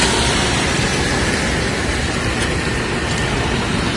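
Steady street traffic noise: a continuous low rumble with no distinct events.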